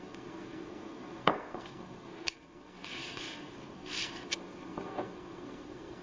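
A sharp knock about one and a half seconds in, a lighter click a second later, then two brief hissing rustles and a few soft clicks, over a steady low hum: handling noises on a countertop.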